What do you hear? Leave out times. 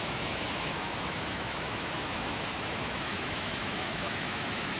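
Ban Gioc Waterfall's many cascades.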